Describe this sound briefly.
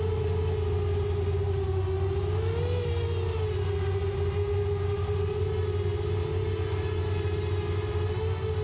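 FPV quadcopter's electric motors and propellers whining steadily as the drone holds a low hover.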